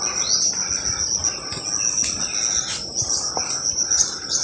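Steady high-pitched insect trill, with a short falling chirp about half a second in and a few faint clicks.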